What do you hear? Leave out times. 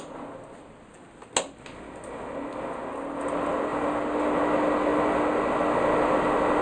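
Steady hum of a bench power supply's cooling fan, built like a computer power supply.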